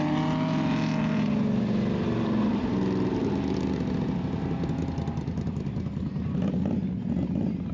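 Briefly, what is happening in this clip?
Side-by-side UTV engine revving.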